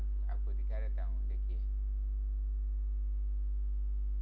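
Loud, steady electrical mains hum in the recording: a low buzz with a ladder of evenly spaced overtones. A man speaks a few brief words during the first two seconds.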